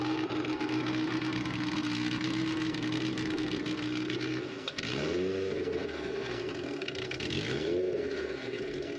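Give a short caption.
Car engine running steadily, its revs climbing and falling back a few times.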